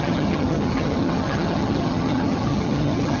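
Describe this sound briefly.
Komatsu D85EX crawler dozer at work: its diesel engine runs under load while the steel tracks clank and rock and soil scrape and knock under the blade, with the effort swelling several times.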